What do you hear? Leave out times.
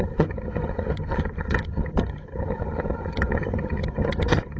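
A motorcycle engine running steadily at low speed over a rough rocky trail, with many short rattles and knocks over the drone.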